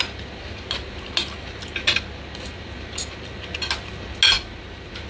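Metal spoon and fork tapping and scraping on a ceramic plate while eating rice: a string of irregular light clinks, with one louder clink about four seconds in.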